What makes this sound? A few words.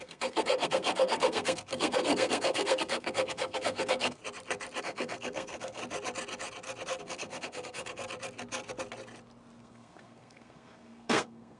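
hand saw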